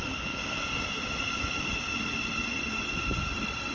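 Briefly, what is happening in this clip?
Electric train at the station, giving off a steady high-pitched electrical whine made of several tones over a low rumble.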